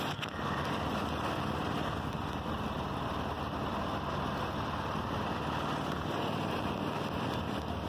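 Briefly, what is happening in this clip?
Toro riding lawn mower's 22-horsepower Kohler 7000 series engine running steadily, now started easily after priming and fresh gas.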